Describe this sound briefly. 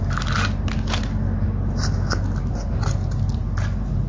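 Clear plastic wrapping and cellophane crinkling as a surprise-egg toy is unwrapped by hand.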